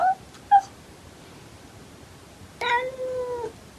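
Domestic cat yowling from inside a zipped soft pet carrier: two short meows, then one longer drawn-out call near the end. It is a cat protesting at being shut in the carrier.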